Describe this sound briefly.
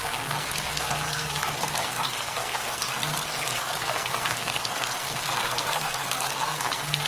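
Tabletop pebble fountain running: water trickles and splashes steadily down a cone of stacked stones into a bowl, with a faint low hum underneath.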